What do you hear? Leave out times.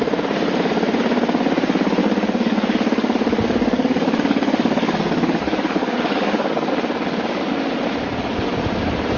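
UH-60 Black Hawk helicopter hovering overhead, its rotor and turbine noise loud and steady.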